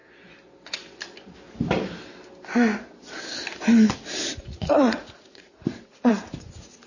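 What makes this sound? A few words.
human voice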